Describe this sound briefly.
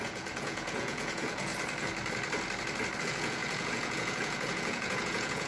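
Motorised domestic sewing machine running steadily at speed, its needle stitching fast through fabric as a seam is sewn.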